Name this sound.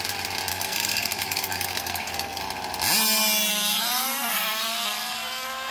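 RC car engine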